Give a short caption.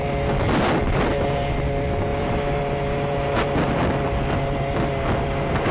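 Small motor scooter engine running steadily at cruising speed.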